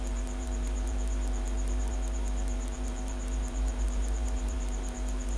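Steady low electrical hum with a faint hiss, and a faint, fast, regular high ticking of about five a second, like electrical interference in the recording.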